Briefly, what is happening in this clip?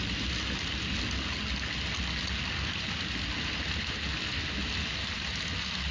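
Model railroad freight cars rolling past on the track.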